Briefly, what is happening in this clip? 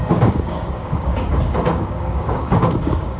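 JR East E721-series electric train heard from inside the carriage while running: a steady rumble of wheels on rail with irregular clicks and knocks throughout.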